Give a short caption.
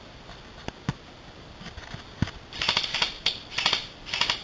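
Footsteps crunching through dry leaf litter and undergrowth: a few faint clicks.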